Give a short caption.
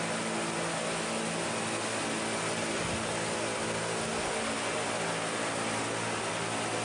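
Two large radio-controlled Vario CH-47 Chinook scale model helicopters flying, their tandem rotors and drives making a steady drone of several held tones under an even rushing hiss.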